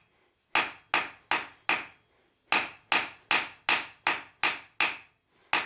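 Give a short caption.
Hand hammer striking a hot steel bar on an anvil, with each blow ringing briefly.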